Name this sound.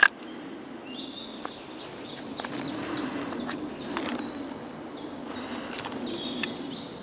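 knife scraping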